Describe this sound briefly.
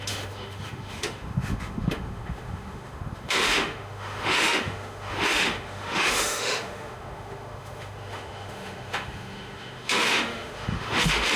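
Starter slowly cranking a 100-cubic-inch S&S V-twin in two bouts.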